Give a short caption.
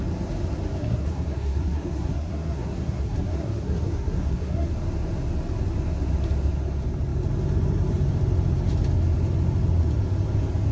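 Steady low rumble of a moving road vehicle, engine and tyre noise.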